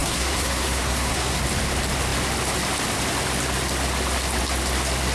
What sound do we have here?
Sound effects > Natural elements and explosions
Sounds of rain running off a roof with distant thunder.
Thunder, Rain, Runoff